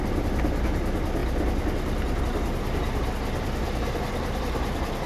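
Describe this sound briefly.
MAN 19.464 tanker truck's straight-six diesel engine idling steadily.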